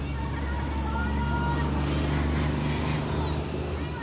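A motor vehicle's engine running nearby as a steady low rumble that swells slightly around the middle, with voices from the crowd over it.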